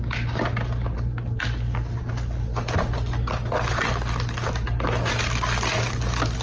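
Hands rummaging in a cardboard camera box: scattered light taps and rustles of paper and card, with a denser stretch of plastic-bag crinkling a little past the middle as a bagged accessory is lifted out.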